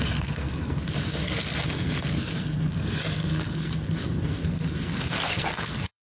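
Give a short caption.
Dry leaf litter crunching and rustling in irregular bursts, over a steady low background rumble.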